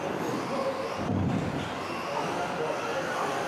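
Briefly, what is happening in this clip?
Several electric RC racing cars' motors whining, their pitch repeatedly rising and falling as the cars accelerate and brake around the track, with many whines overlapping.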